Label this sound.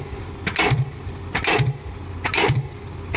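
pile hammer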